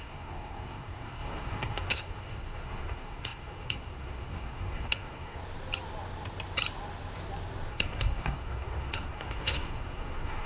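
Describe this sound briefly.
Computer mouse clicking, about a dozen sharp clicks at irregular intervals, some in quick pairs, over a steady low hum.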